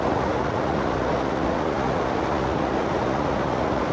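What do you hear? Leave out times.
Whitewater of the Pemigewasset River in flood, a steady, loud rush of water through the rapids.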